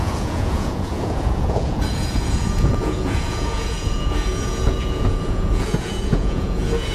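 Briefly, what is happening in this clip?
SNCF Z 20500 double-deck electric commuter trains running by on steel rails, the rumble rising as a train approaches.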